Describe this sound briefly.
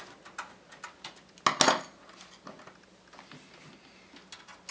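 Scattered metallic clicks, clinks and knocks of screws, a screwdriver and a power supply being handled and screwed into the back of a steel PC case. A few louder knocks stand out.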